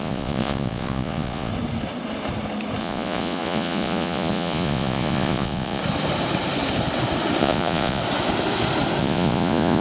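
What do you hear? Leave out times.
Jet ski engine running close by, with the hiss of its spray. The engine's pitch dips a little.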